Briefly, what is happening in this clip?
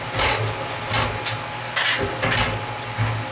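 Irregular scrapes, clicks and knocks of wooden honey frames and tools being handled during uncapping and extraction.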